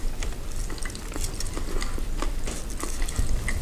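A man chewing a mouthful of sub sandwich close to the microphone, with irregular soft, wet mouth clicks and smacks. There is no crunch, because the bite missed the sandwich's fried onion strings.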